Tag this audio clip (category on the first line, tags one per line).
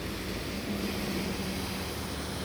Sound effects > Vehicles
engine
vehicle
bus